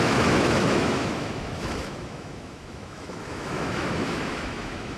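Ocean waves washing in, two swells that rise and fall, the second softer, fading away.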